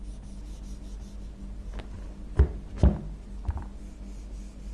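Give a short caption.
Hand sliding and rubbing a cardboard Google Pixel 6 box on a tabletop.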